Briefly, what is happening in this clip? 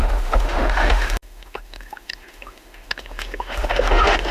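Sea water splashing and rushing over a surfboard-mounted action camera as a surfer paddles into and rides a wave.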